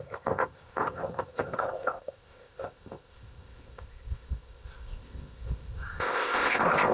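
Fishing net being paid out by hand over the side of a wooden boat, with short, scattered handling sounds. Near the end comes a loud rustle lasting about a second, as a woven plastic sack is pulled off the heap of net.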